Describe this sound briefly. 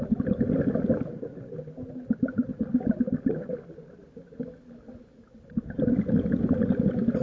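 Scuba diver breathing underwater through a regulator.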